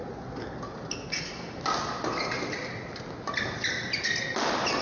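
Athletic shoes squeaking in short high chirps on the badminton court mat, with a few sharp knocks, the loudest about four and a half seconds in, ringing briefly in the hall.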